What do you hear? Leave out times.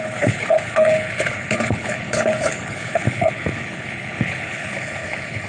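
Pot of clams boiling over an open wood fire: a faint steady bubbling hiss.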